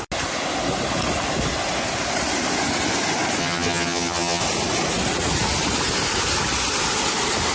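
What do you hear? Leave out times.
Surf breaking on a rocky shore with wind buffeting the microphone, a steady rushing noise.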